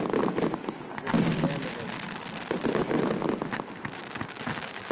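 Fireworks display: aerial shells bursting, with a sharp bang at the start and another about a second in, followed by a dense run of crackling and popping from the shells' crackle stars.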